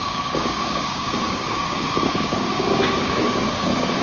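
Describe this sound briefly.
Shay geared steam locomotive working slowly up to and past the listener. A steady high hiss is heard first.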